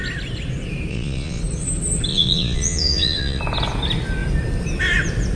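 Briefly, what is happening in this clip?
Birdsong ambience: several birds chirping and whistling over a low steady rumble.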